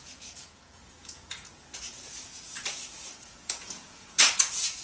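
Pressure washer hose and quick-connect fitting being handled: the hose rubbing and scraping, with a few light clicks of the fitting and a louder cluster of clicks near the end.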